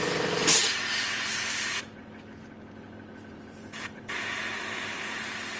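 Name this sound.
airbrush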